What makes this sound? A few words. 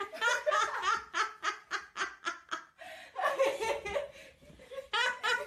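laughter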